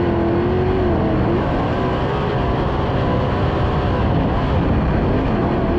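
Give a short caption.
410 sprint car's V8 engine heard onboard at racing speed, its pitch rising and falling as the throttle is worked through the turns.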